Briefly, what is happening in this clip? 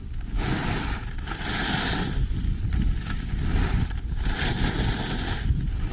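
Skis carving down a groomed piste in a run of regular turns.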